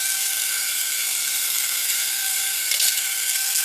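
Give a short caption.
Electric ventilation fan running steadily: an even hiss with a faint steady whine. A few faint clicks come through as the boards are handled.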